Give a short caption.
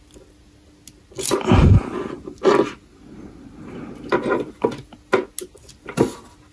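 Metal tool clicking and scraping against a push-pull pot's switch lugs while a short length of tinned copper wire is bent round into place, in scattered short bursts.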